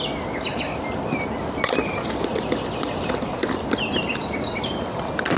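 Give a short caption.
Outdoor ambience of small birds chirping over a steady background hiss, broken by a few sharp clicks and knocks.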